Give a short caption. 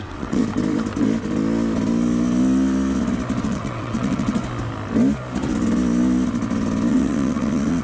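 Two-stroke dirt bike engine revving up and down continually as it is ridden.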